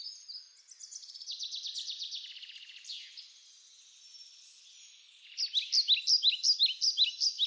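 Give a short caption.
Songbird singing.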